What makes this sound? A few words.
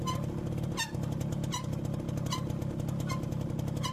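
drum brake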